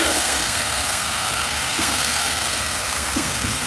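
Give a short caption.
Desi magur catfish frying in spice paste in a kadai.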